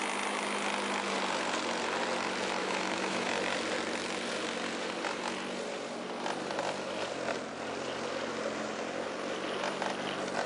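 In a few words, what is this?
lawn mower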